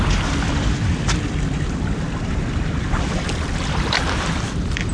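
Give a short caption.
Steady wind rushing and buffeting the microphone, with a few sharp clicks.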